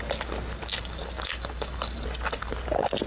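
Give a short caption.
Close-miked biting and chewing of a chocolate-coated bun (zang zang bao): irregular sharp crunches and mouth sounds, with a few louder bites.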